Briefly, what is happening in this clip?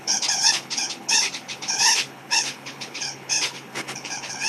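A rubber squeaky dog toy being chewed by a Labradoodle puppy, squeaking in quick runs of short squeaks at irregular intervals.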